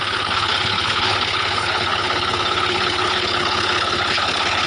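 John Deere 5045 D tractor's three-cylinder diesel engine idling steadily, with an even, rapid diesel clatter.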